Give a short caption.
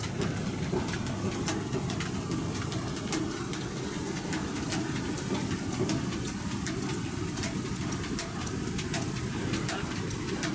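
Steam-engine-driven sawmill running: the flat belts, pulleys and shafting turn with a steady low rumble and frequent sharp clicks.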